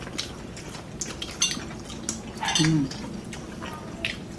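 Metal forks clicking and scraping against ceramic plates in scattered, irregular taps, with a brief vocal sound about three seconds in.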